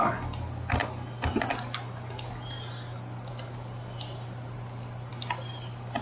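A handful of sharp computer mouse and keyboard clicks, clustered in the first two seconds with a couple more near the end, as text is selected, copied and pasted, over a faint low steady hum.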